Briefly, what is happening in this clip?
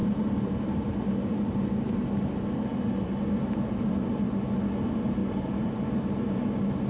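Trenitalia Hitachi Rock double-deck electric train standing at the platform, its onboard equipment giving a loud steady hum.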